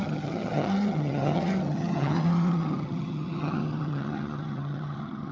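A DA 120cc twin-cylinder two-stroke petrol engine turning a large propeller on a Hangar 9 Extra 300 model aircraft in flight. Its note swings up and down in pitch several times in quick succession, then holds steadier over the last couple of seconds.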